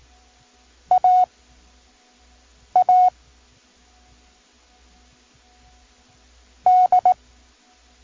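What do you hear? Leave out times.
Morse code sent as a single steady pitched tone at slow novice speed.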